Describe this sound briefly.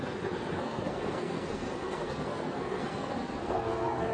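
Trains passing at speed, with steel wheels clattering over the rail joints.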